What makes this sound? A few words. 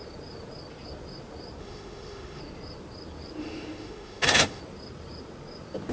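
cricket, starling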